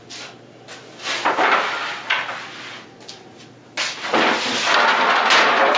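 Long walnut boards being handled on a table saw and bench, wood knocking against wood and the saw table a few times. About three and a half seconds in comes a louder, longer clatter and scrape as a board is swung up and moved.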